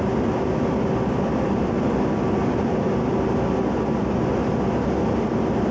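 Steady drone inside the cabin of an Orion VII Next Generation CNG transit bus: engine and air-conditioning hum, with no changes or distinct events.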